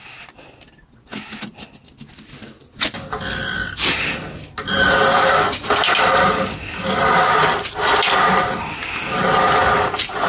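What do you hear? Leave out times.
Rope rasping and squeaking over the pulley of a homemade cable pulldown machine in a steady rhythm of strokes, one with each pull.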